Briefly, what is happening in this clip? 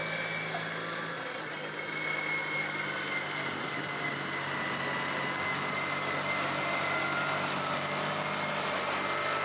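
Alvis Scorpion tracked light tank engine running steadily as the vehicle drives, with a thin high whine over the engine note.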